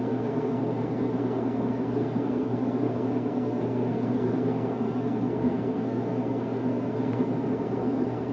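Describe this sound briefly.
Steady hum and whir of running saltwater aquarium equipment, such as circulation pumps, with an even low drone.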